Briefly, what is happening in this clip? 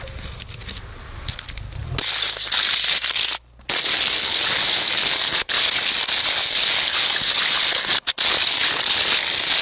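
Loud, harsh crackling hiss that drops out abruptly several times.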